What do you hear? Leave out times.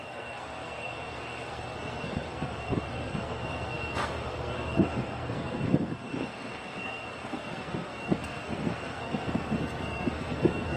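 A lashup of EMD diesel-electric locomotives idling at a standstill, a steady low engine drone, with scattered short low thumps through it.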